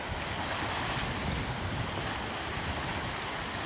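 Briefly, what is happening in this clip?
Ocean surf: waves breaking and washing in.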